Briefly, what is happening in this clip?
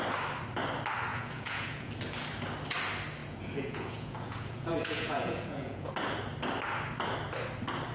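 Table tennis ball being hit back and forth, striking paddles and table in a long run of sharp, quick clicks, with voices in the background.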